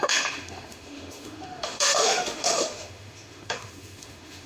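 Metal slotted spatula scraping and scooping cooked rice pulao out of an aluminium pot and onto a plate: a few short scrapes, the loudest about two seconds in, and a small clink a little later.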